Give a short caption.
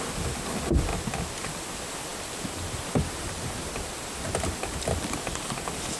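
A brown bear foraging in forest undergrowth: a few separate soft thumps and crackles.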